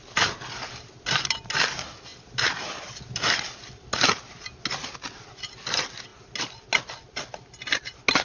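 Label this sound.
digging tool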